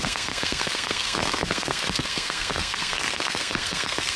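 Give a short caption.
Steady monsoon rain falling, with many close, sharp drop impacts.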